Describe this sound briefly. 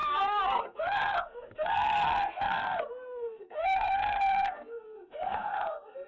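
A young boy screaming and wailing in panic, about six long, high-pitched cries with short breaths between them, frightened that his ear has been cut off.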